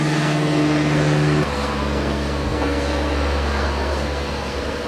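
Steady low mechanical hum with a few even tones, changing abruptly to a deeper drone about one and a half seconds in.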